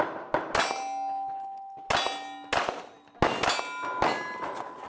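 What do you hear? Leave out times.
Pistol fired in quick strings of shots at steel targets, the steel plates ringing with a metallic ding after many of the hits. Short pauses fall between strings.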